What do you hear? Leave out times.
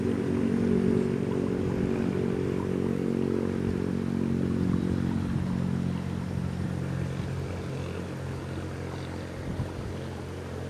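A small engine droning steadily.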